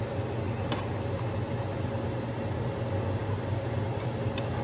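A steady, loud whirring hum with a hiss over it, and two sharp light clicks, about a second in and near the end, as a wooden spatula turns eggs in a frying pan.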